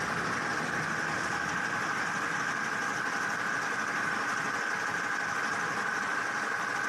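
Toyota BJ40 four-cylinder diesel engine idling steadily.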